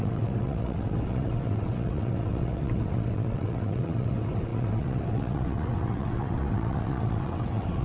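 Steady low mechanical hum with a constant drone under an even background rush, unchanging throughout.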